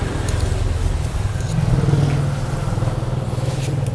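A steady low rumble, swelling slightly about two seconds in, with a few faint clicks over it.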